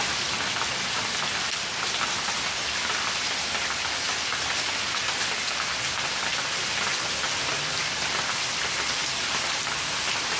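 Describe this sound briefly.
Steady rain falling on grass and bare soil, an even hiss made of countless small drop impacts.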